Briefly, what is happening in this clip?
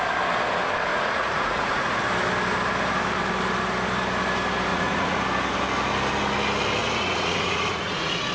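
Heavy diesel engines running steadily, from the excavator and transport trucks.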